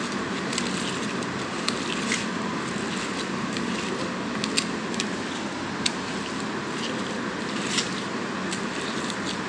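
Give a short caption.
Hand mashing and kneading fresh chhena cheese curd with semolina on a steel plate: faint, with scattered light clicks over a steady hiss.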